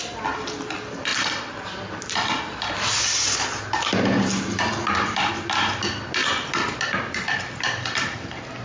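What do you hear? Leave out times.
Wooden chopsticks clicking and scraping against plates in quick, irregular taps while two people eat noodles.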